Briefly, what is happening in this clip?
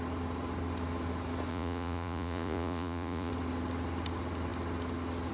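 Steady low mechanical hum with a faint, fast high-pitched ticking over it and a few light clicks.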